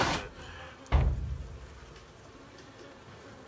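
A brief scraping noise, then a single heavy thump about half a second in, from gloved hands working on the opened wooden floor joists.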